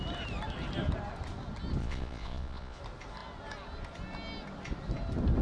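A referee's whistle blown as one steady, high, shrill tone that cuts off about half a second in, followed by voices calling out across the football field.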